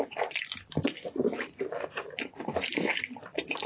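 Close-miked wet chewing and lip-smacking of braised ox foot, the sticky, gelatinous skin eaten by hand, in dense irregular squelches and clicks.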